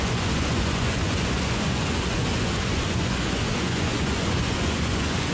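Large waterfall: a heavy cascade of white water plunging over a rock ledge, making a steady, dense rushing noise that does not let up.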